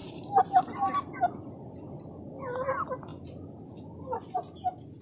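Birds calling in short clucks and chirps, scattered through, over a low steady hiss.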